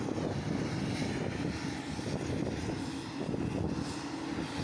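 Heavy farm machinery working the silage harvest, its engine running as a steady low rumble.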